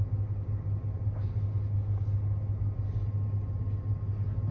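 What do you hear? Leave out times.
Steady low hum heard from inside a car's cabin as it waits in a tunnel car wash, with a few faint clicks along the way.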